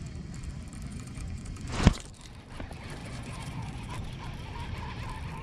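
A single sharp knock about two seconds in, with a smaller one shortly after, over a steady low rumble.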